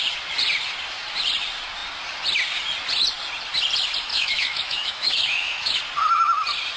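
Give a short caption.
Many songbirds chirping and singing at once, short calls overlapping throughout.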